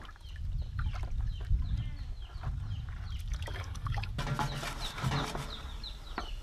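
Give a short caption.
A frying pan being washed by hand in a plastic basin of water.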